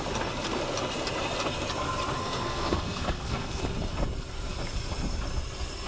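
A narrow-gauge steam train rolling past close by: a steady rumble with scattered light clicks from the wheels on the rails.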